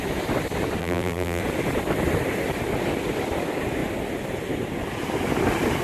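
Sea surf washing on the beach, with wind buffeting the microphone: a steady, rumbling wash.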